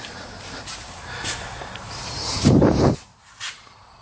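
A short, loud puff of breath close to the microphone, like a sniff or exhale, about three-quarters of the way through, over low steady background noise.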